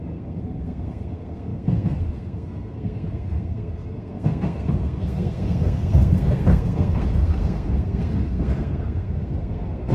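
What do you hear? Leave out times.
Interior sound of a JR 105 series electric train in motion.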